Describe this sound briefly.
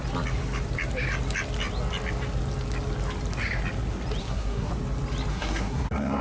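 Ducks quacking in short calls.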